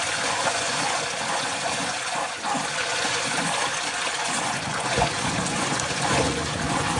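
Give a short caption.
A rocky mountain stream rushing steadily over boulders in shallow rapids.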